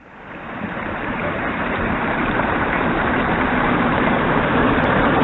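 Water from a small waterfall splashing steadily into a pool, fading in over the first second.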